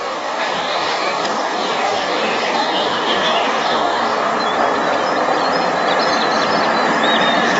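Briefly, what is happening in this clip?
Diesel locomotive engine running as the train slowly approaches, its steady note growing louder throughout. Birds chirp over it.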